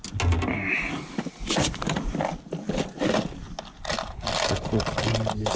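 Hard plastic fishing lures and a plastic tackle box clicking and clattering as a hand rummages through the box's compartments, with short scrapes and knocks in quick, irregular succession.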